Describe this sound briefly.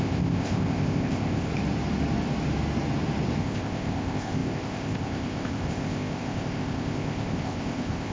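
Steady low background rumble of an indoor room, such as air conditioning.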